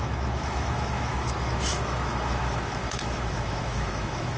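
Crickets chirping in a steady pulse, about five a second, over a low steady rumble from the distant approaching CSX GP60 diesel locomotive. Two sharp clicks about three seconds in.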